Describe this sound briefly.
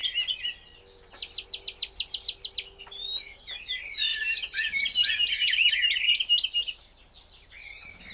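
Woodlark singing.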